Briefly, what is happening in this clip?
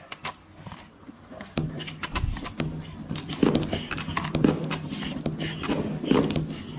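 Small marbles rolling down a modeling-clay track: a soft rolling rumble with many light clicks as the marbles knock against one another and the cardboard.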